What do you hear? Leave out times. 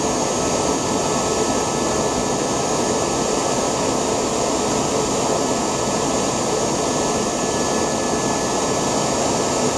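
3D-printed model jet engine running steadily: a continuous rushing hiss with several high whining tones.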